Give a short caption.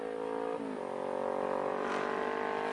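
Kawasaki Vulcan S 650 parallel-twin with a Danmoto Highwayman aftermarket exhaust, accelerating past: the engine note climbs and grows louder as it approaches.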